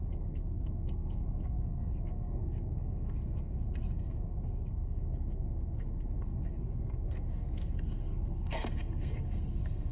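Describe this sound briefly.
Steady low rumble of a parked car running at idle, heard from inside the cabin.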